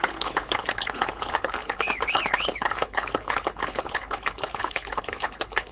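A crowd applauding, many quick irregular claps, with a short wavering whistle about one and a half seconds in.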